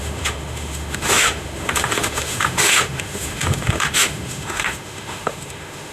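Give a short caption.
Dry, crumbly clumps of red dirt and cement crushed in the hands, giving irregular gritty crunches and crackles as the powder sifts back into the tub.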